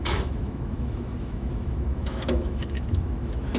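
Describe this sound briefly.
Rubber locking strip being worked out of a rear-window gasket: scattered small clicks and scrapes.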